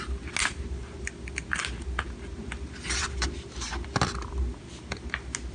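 A plastic capped gel pen being uncapped and handled over a paper notebook: a sharp click about half a second in, then scattered lighter clicks and taps, with a brief rub of a hand on paper.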